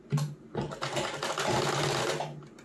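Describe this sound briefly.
Old black sewing machine. A few sharp clicks come as the fabric is set under the presser foot.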